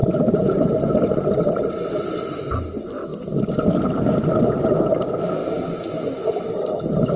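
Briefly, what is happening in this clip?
Scuba diver breathing underwater through a regulator: a short hiss on each inhalation.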